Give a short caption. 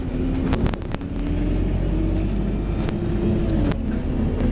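Bus engine and drivetrain heard from inside the passenger cabin.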